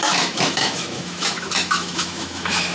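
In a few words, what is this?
paper slips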